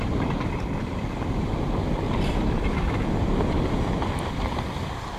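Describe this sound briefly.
Steady wind rush on the microphone mixed with the hiss of skis sliding over packed snow while being towed uphill on a button drag lift.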